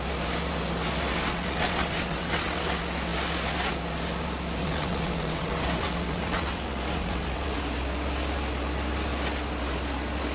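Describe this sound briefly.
Carpet extraction machine running steadily: the continuous suction hiss and motor hum of a hot-water extraction wand and hose cleaning carpet, with a thin high whine above it.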